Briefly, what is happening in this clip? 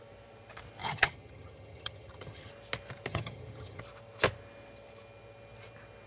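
Irregular clicks and knocks of small tools and plastic and metal laptop parts being handled during disassembly.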